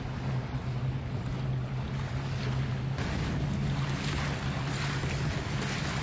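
A boat's engine running steadily with a low hum, under the hiss of wind and water; about three seconds in, the wind and water hiss grows louder.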